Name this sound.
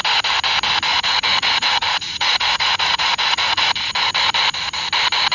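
spirit box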